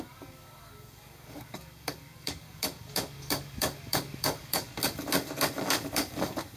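Hammer driving a small headed nail into the corner joint of a sabino-wood picture frame. Two taps at the start, then a quick, even run of about fifteen strikes, roughly three a second, that stops shortly before the end.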